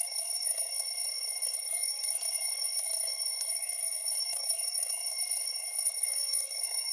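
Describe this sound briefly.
Countdown timer's finishing alarm going off as the timer runs out at zero. It starts suddenly and rings without a break, several steady high tones over a lower fluttering one.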